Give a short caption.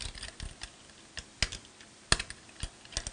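Scattered clicks and knocks of the aluminium FMHD vacuum area gripper being handled on a wooden workbench as its quick-change profile is fitted back on and tightened.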